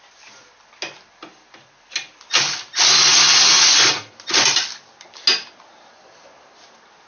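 Power drill-driver running a bolt in: a short spin, a steady run of about a second, then another short spin, with light tool clicks around it.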